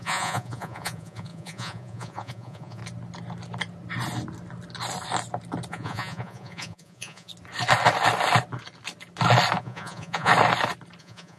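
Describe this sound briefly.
Close-miked eating: chewing rice and pork-bone stew, with chopsticks and a spoon clicking against a ceramic bowl, over a steady low hum.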